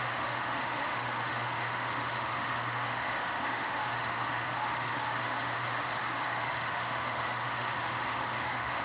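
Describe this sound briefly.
Metal lathe running steadily through a long facing cut on a steel part, its motor and drive giving a constant hum with a thin high whine over the cutting noise.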